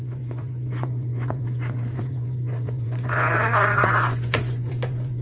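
A conure gives a raspy, gurgling grumble lasting about a second, a little past the middle, with faint scattered clicks around it. A steady low hum runs underneath.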